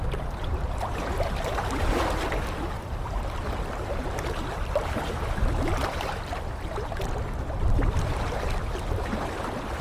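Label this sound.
water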